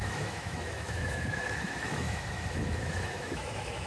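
Motorboat engine running with a steady low rumble.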